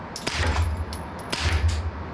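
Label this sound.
pistol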